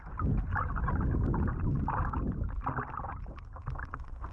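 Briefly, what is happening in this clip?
Muffled rushing and gurgling water heard through a camera submerged beneath a moving kayak, with irregular small knocks and taps against the housing.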